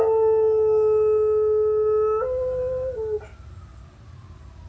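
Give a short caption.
Vizsla howling in long, held notes.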